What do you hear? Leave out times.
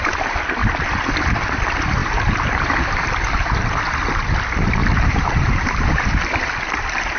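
Water rushing and gurgling along the hull of a pedal-driven inflatable kayak under way.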